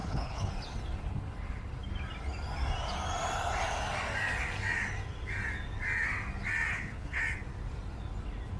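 A crow cawing about seven times in quick succession in the middle of the stretch. Before it, a small electric motor whines up and down, over a steady low wind rumble on the microphone.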